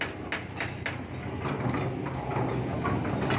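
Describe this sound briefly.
A 500-litre concrete mixer, its drum belt-driven by a 7.5 hp induction motor, running on its trial test: a steady mechanical clatter from the turning drum and drive.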